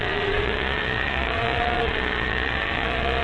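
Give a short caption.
600 cc racing motorcycle engine running hard at high revs. Its pitch sweeps up and down with throttle and gear changes.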